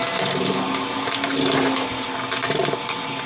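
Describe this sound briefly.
Scattered small clicks and taps of a smartphone's plastic midframe, flex cable and small tools being handled and fitted during reassembly.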